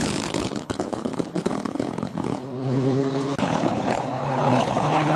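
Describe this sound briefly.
Ford Escort rally cars with turbocharged Cosworth four-cylinder engines, accelerating hard uphill. The revs climb and drop through repeated gear changes, over several passes joined by sudden cuts.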